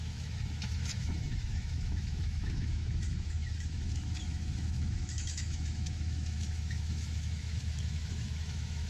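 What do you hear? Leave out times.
John Deere 7830 tractor's six-cylinder diesel engine running steadily under load as it pulls a corn planter.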